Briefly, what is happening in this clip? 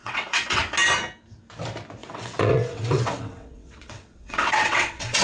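Plastic parts clattering and knocking against the inside of a stainless steel vacuum drum as they are handled and lifted out. The louder knocks leave the drum ringing briefly.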